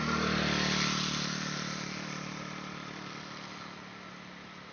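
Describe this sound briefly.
A motor vehicle passes on the road.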